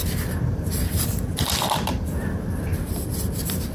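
Handling noise from a woven cloth watch band being adjusted: faint rustling, with a short run of scraping clicks a little under two seconds in.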